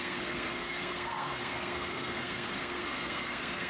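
Hyla water-filter canister vacuum cleaner running steadily, its hose and brush sucking dust off a projector screen. It makes an even rush of air with a steady whine.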